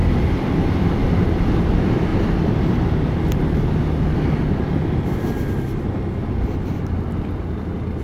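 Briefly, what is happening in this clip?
Hero XPulse 200 4V single-cylinder motorcycle engine running steadily while riding, with a low rumble of wind on the microphone.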